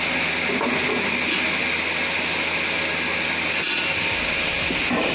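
Metal-melting furnace running with a steady hiss and a high, even whine, with a few scattered knocks and clinks of metal scrap.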